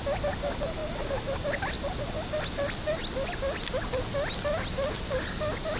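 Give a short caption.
Baby guinea pig chewing carrot.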